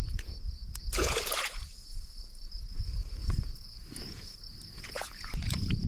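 Crickets chirring steadily outdoors. A short rushing burst of noise comes about half a second in, with scattered knocks and low handling rumble.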